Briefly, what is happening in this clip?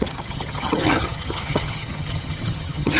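Peeled boiled eggs sizzling in chili sauce in a hot pan, with a wooden spatula scraping and knocking as they are stirred.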